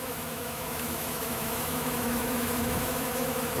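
Honeybees buzzing as they fly in and out of a pollen feeder close to the microphone, a steady drone of many bees at once.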